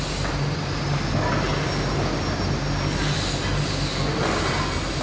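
Cat 320D hydraulic excavator running with a steady low diesel drone, its hydraulics working as the boom and bucket lift, and a faint high whine over the engine noise.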